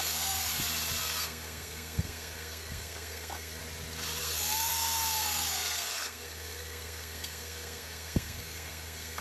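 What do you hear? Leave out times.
A cordless drill spinning over a Stihl MS 290 chainsaw's two-stroke engine with the spark plug out, in four short bursts.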